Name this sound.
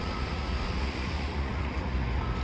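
bus engine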